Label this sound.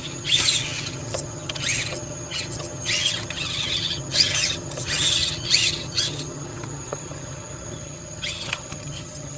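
RC car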